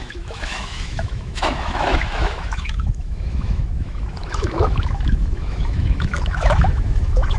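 Water sloshing and splashing in uneven bursts, over a steady low rumble of wind buffeting the microphone.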